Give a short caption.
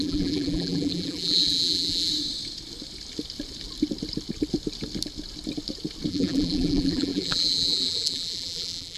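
Scuba diver breathing through a regulator underwater: about four breaths, each a burst of bubbling exhaled air alternating with a hissing inhale, over a steady underwater hiss.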